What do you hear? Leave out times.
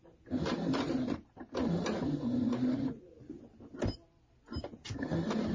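Baby Lock Allegro sewing machine stitching very slowly in three short runs, its motor starting and stopping with a few clicks in between.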